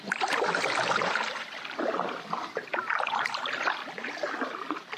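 Water splashing and trickling close by as a plastic kayak is paddled: paddle strokes and drips, and water washing against the hull.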